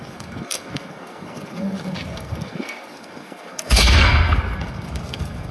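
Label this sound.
musket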